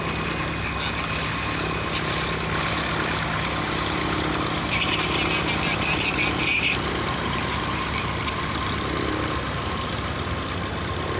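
B-17 Flying Fortress's four Wright R-1820 Cyclone radial engines running at low power with a steady drone as the bomber rolls out along the runway after landing.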